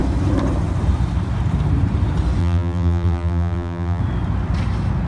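Classic Ford pickup driving slowly past, its engine a steady low rumble.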